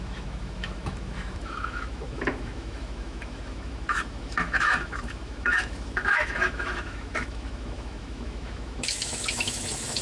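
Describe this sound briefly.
Pull-tab lid of a tuna can being peeled open with metallic clicks and scrapes.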